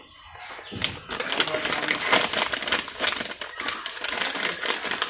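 Rustling and crinkling as a fabric insulated bag and the things inside it are handled, with many small clicks and scrapes; it grows louder about a second in.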